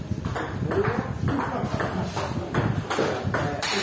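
Table tennis ball in a doubles rally, with bat strikes and table bounces clicking at about two a second. The loudest hit comes near the end.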